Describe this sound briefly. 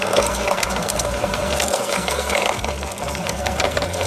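Motor-driven aluminium meat grinder running steadily with a dense rapid ticking, crushing a hard-candy lollipop into fragments.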